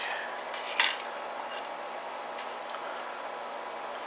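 Lead No. 6 birdshot clinking in a small ceramic bowl: two sharp clinks about a second apart, then the pellets start to rattle and pour off the bowl's rim near the end.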